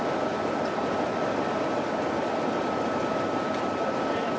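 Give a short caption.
Diesel locomotive engine running steadily.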